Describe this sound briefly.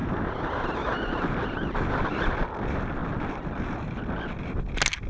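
Airflow rushing over the microphone of a small keychain camera riding on a hand-launched glider in flight, with a whistle that rises and falls in pitch several times.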